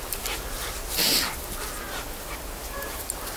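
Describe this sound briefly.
Dogs playing in snow.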